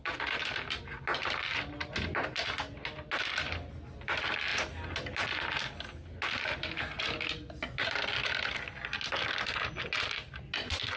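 Small wooden cubes clattering: grabbed from a pile and dropped over a wooden partition into a wooden box, knocking against the box and each other in quick bursts of clicks with short gaps between.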